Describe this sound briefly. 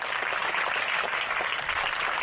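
A large crowd applauding steadily: many hands clapping at once.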